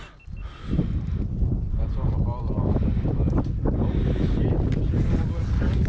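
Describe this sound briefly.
Wind buffeting the microphone.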